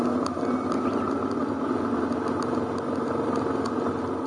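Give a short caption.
Ducati Hypermotard's L-twin engine running steadily on a dirt forest road, its pitch rising and falling a little with the throttle, with light rattling and knocking from the bike over the rough gravel surface.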